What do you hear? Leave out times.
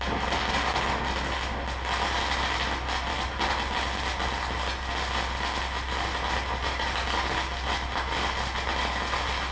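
Stick-welding arc from a DC inverter stick welder (Amico SF-200A) on 120 V.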